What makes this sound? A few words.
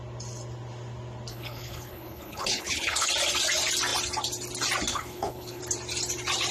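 straight razor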